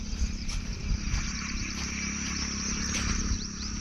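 Insects trilling steadily at a high pitch, with a few quick falling bird chirps a little past three seconds in.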